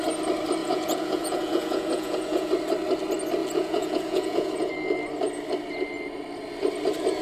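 Simulated diesel engine running steadily with a fast pulsing chug, played through an RC construction model's sound module. Two short high beeps come about a second apart near the end.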